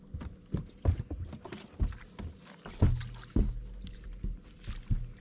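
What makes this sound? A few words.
fish splashing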